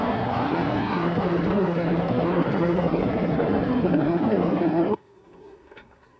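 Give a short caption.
Helicopter engine and rotor running, a loud steady noise with a steady low hum.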